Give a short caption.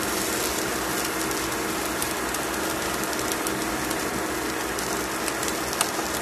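Salmon fillet sizzling as it grills: a steady hiss speckled with small crackling pops, over a steady low hum.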